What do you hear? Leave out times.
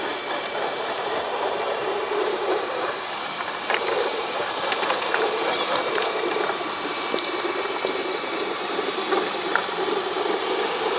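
Electric motor and gear drivetrain of a 1:10 scale RC crawler whining steadily as it crawls over loose rock and dirt, with scattered clicks and crunches from the tyres on gravel.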